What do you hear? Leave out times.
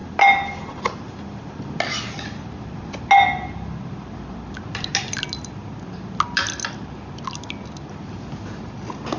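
Scattered clinks and knocks of dishes and cutlery over low room hiss.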